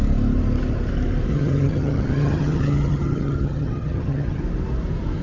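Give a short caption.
City street ambience: a steady low traffic rumble.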